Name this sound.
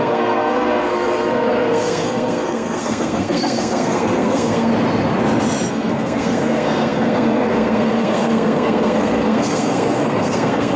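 freight train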